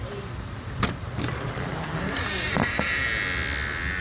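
A door being opened: two sharp latch-and-frame clicks about a quarter second apart, near three quarters of the way through, with a rushing hiss of outside air that starts just before them and runs on.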